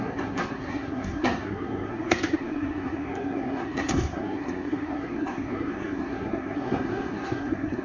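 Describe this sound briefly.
Dust extractor of a dental lab suction box running steadily.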